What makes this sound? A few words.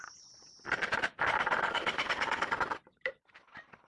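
handsaw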